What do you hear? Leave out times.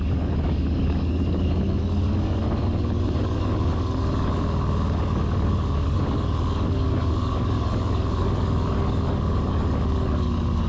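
Motorcycle engine running while under way, its pitch gliding up and down several times with the throttle over a steady low rumble.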